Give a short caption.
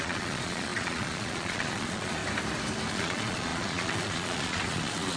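Servo-driven paper shopping bag making machine with a handle-making unit running in production: a steady, dense mechanical clatter.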